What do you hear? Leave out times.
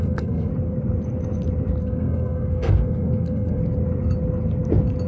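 Cat eating dry kibble from a ceramic bowl: steady crunching and chewing, with a few short sharp clicks scattered through, over a steady hum.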